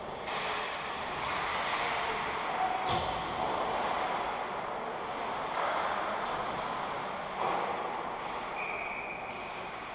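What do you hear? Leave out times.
Ice hockey rink sounds: skates scraping the ice close by, with knocks of stick and puck.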